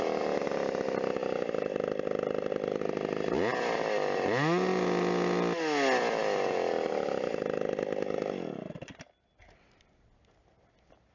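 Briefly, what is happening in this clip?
Vintage McCulloch Pro Mac 700 two-stroke chainsaw running at high revs and cutting into a log, its engine pitch dropping and recovering several times.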